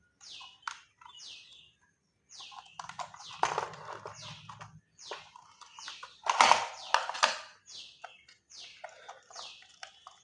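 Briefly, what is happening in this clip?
Small birds chirping over and over in short, quickly falling high chirps. Mixed in are irregular clicks and scrapes of a screwdriver and copper wire being worked into switchboard terminal screws.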